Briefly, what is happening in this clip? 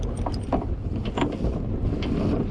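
Wind buffeting the microphone and water slapping a small boat's hull, with scattered knocks and clatter as the anchor rope is hauled in over the bow.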